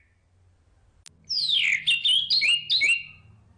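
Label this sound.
thrush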